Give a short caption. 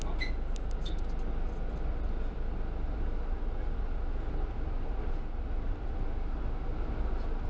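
Engine and road noise inside a moving double-decker bus: a steady low rumble.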